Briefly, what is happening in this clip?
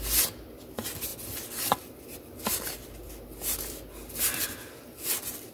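Baseball cards being slid off a stack and flipped one by one.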